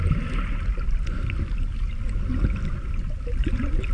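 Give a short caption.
Muffled water noise heard through a camera held underwater: a steady low rumble with scattered small bubbling pops.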